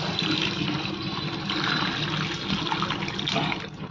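Mutton stock being poured from a pot through a plastic colander into a basin: a steady splashing pour. It tapers off near the end, with a few light knocks as it does.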